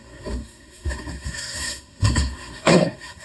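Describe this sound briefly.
Soft rubbing and rustling of quilt fabric pieces as they are handled and lined up by hand.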